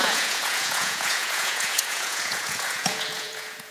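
Audience applauding, dying away over the last second.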